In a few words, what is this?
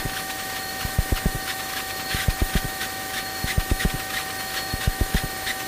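electrical interference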